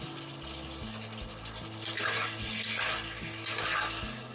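A pot of potato curry, its water nearly cooked off, sizzling steadily, then a spoon stirring and scraping through the potatoes against the pan in four strokes about a second apart, starting about two seconds in.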